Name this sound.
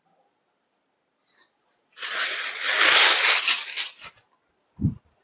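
fabric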